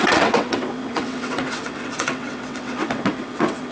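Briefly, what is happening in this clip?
Plastic snap clips of a Dell XPS L501X laptop's palmrest cover popping loose as it is pried from the base with a small knife blade: scattered sharp clicks and snaps, with a few stretches of plastic scraping and rattling as the cover is worked free and lifted off.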